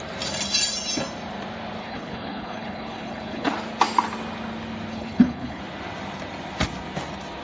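Small vertical cardboard baler ejecting a finished bale. Its hydraulic pump runs with a steady hum, with a metallic rattle about half a second in and sharp clanks and knocks as the bale tips out. The hum cuts off with a thump about five seconds in, and one more sharp knock follows.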